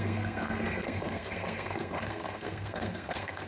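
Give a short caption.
Thick masala gravy simmering in a pot, with many small irregular pops and splutters over a faint steady low hum.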